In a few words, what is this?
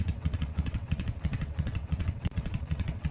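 motorcycle engine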